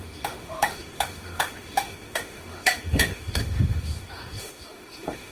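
A spoon scraping and clicking against a white ceramic bowl in quick, even strokes, about two and a half a second. About three seconds in comes a low slurp as the bowl is tipped up and drunk from, then a couple more clicks.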